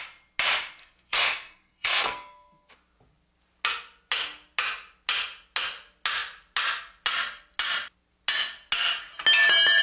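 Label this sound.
hammer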